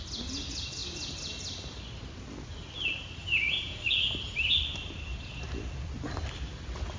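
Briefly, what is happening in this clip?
Songbirds singing in woodland.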